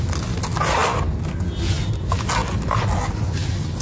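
Dry sand-cement lumps crushed in bare hands, the gritty crumbs pouring into a plastic bucket, with a burst of crumbling about a second in and several short crackles later.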